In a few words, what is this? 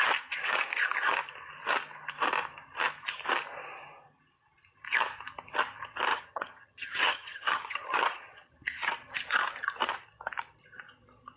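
ice chewing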